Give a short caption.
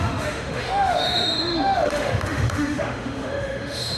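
Basketball bouncing on a hardwood gym floor during play, with shouting and chatter from players and bench, echoing in a large gym.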